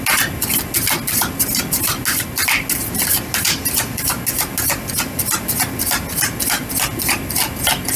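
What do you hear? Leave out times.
A tarot deck being overhand-shuffled by hand.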